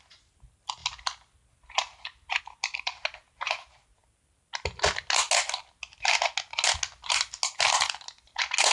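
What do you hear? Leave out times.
Rubik's cube being twisted by hand: irregular runs of quick clicking and clacking as its layers turn, broken by short pauses.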